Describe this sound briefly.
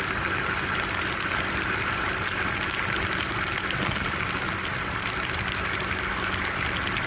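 150 cc Yamaha motorcycle engine running steadily at cruising revs, with wind and tyre noise on a wet road.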